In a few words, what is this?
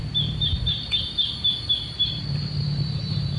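bird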